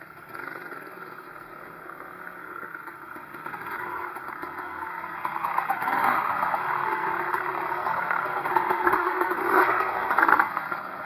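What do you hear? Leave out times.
Honda dirt bike engines revving as the bikes ride past, the pitch rising and falling with the throttle.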